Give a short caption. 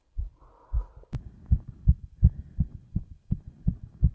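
A fast human heartbeat picked up through a phone pressed against the chest.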